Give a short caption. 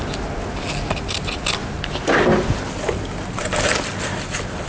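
Mostly near silence, with a few faint snips, clicks and rustles as flower stems are cut and handled.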